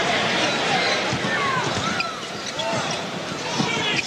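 Arena crowd noise during live basketball play. Sneakers squeak on the hardwood court a few times near the middle, and the ball bounces on the floor.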